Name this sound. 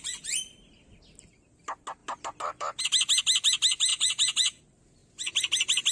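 myna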